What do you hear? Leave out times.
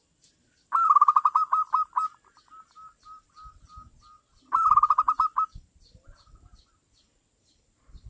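Zebra dove (perkutut) cooing.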